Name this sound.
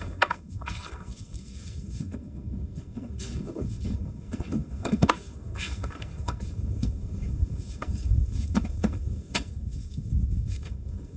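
plastic clips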